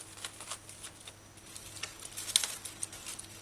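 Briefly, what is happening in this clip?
A plastic bag of dried herbs crinkling while a metal measuring spoon scoops and scrapes inside it, in scattered short rustles and clicks.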